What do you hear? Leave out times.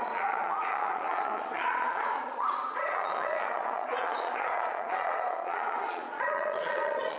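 Dogs barking and yipping excitedly almost without pause, the calls overlapping and echoing in a large hard-walled hall.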